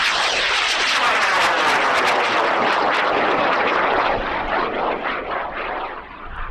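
High-power rocket motor firing at liftoff: a loud rushing noise with a sweeping, phasing quality that fades as the rocket climbs away, dying down about five and a half seconds in.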